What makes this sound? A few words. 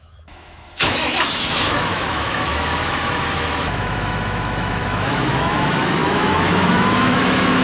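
truck engine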